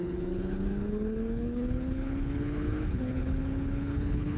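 Motorcycle engine heard from onboard the bike, accelerating with a slowly rising pitch, then an upshift about three seconds in drops the pitch before it starts climbing again.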